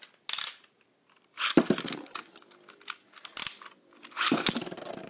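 Beyblade spinning tops launched into a plastic stadium bowl, then skittering and scraping around it, with sharp clacks where they hit the bowl and each other.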